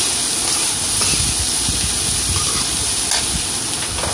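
Black chickpeas sizzling in a kadhai while a slotted spoon stirs them, with light scraping and knocking against the pan. A sharp clack a little over three seconds in, after which the stirring stops.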